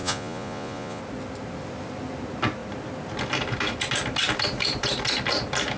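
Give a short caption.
Small Phillips screwdriver and screws on a laptop's metal keyboard plate, making sharp clicks and taps as screws are set and driven in.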